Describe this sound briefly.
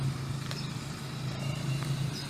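Steady low drone of motor traffic on a road, with a hiss over it.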